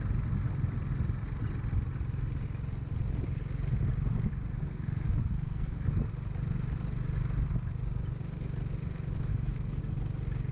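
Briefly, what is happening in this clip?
Motorcycle engine running steadily while riding, with heavy wind rumble on the microphone.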